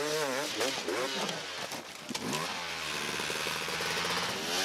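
Enduro dirt bike engines revving in quick bursts, the pitch swinging up and down, with a steadier held note for a second or two past the middle.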